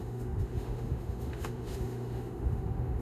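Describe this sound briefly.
A clear plastic cup of layered acrylic pour paint flipped over and set down on a painted board for a flip-cup pour, making a few light knocks and taps. Under them runs a steady low hum.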